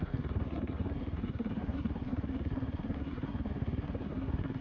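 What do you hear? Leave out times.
Motorcycle engine running steadily while the bike is ridden along a rocky dirt trail.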